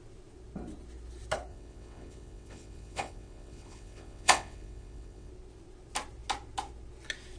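Cardboard paper-towel-tube boomwhackers being handled and set down on a wooden table: a scattering of short, light knocks, the loudest about halfway through and several close together near the end.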